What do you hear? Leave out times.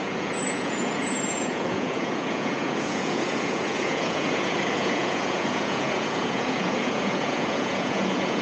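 Steady city street background noise: a continuous wash of traffic and urban hum with no distinct events.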